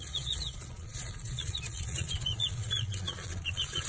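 Baby chickens peeping: many short, high chirps from several chicks, a few each second, over a faint low hum.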